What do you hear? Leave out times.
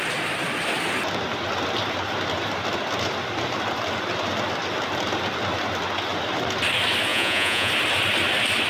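Steady rain falling, an even hiss.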